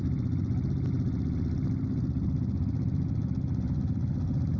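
Quad bike (ATV) engine running steadily at a low, even speed with a fast, dense pulsing.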